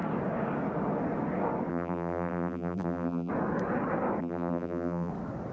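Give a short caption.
Military fighter jet engine noise, loud and steady with no rise or fall.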